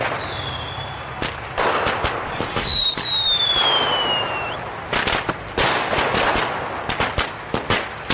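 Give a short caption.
Fireworks: repeated whistles falling steeply in pitch, over dense crackling and bangs.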